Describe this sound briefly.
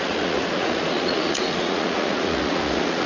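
Steady rush of a shallow river running over a stony riffle.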